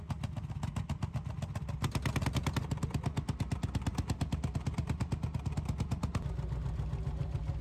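Vintage single-cylinder hot-bulb tractor engine running under load while pulling a plough, its exhaust firing in sharp, evenly spaced beats about ten a second. About six seconds in, the beat turns deeper and duller.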